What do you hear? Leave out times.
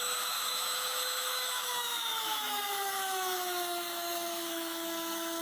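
Handheld trim router cutting a slot in MDF along a straightedge.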